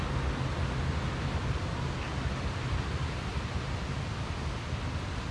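Steady rush of wind buffeting the microphone, a rough, uneven low rumble under a broad hiss.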